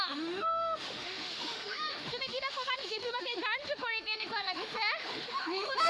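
Splashing in shallow muddy paddy-field water under a continuous wash of noise, with many short excited shouts and calls from children and young people over it.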